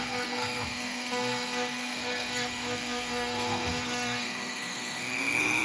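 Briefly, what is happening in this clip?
Rotary tool with a ball-shaped burr grinding a knot out of a wooden board: a steady motor whine over the hiss of the burr cutting wood.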